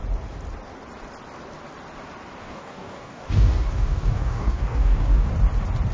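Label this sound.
thunderstorm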